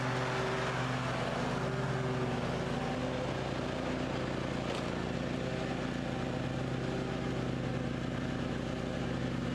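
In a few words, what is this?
lawn mower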